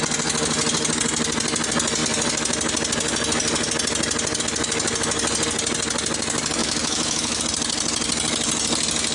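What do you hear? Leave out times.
Chinese-made Petter-type diesel engine, rated 25 hp, running steadily at working speed with a fast, even pounding as it drives a belt-driven atta chakki flour mill.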